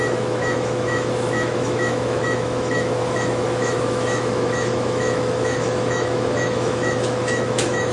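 Veterinary anaesthesia monitor beeping regularly, about two short high-pitched beeps a second, over a steady electrical hum.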